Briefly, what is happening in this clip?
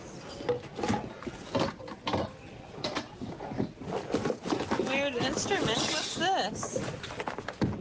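Mixed secondhand items being rummaged through in a plastic bin: repeated knocks and clatters of hard plastic and metal objects, under the chatter of other people's voices.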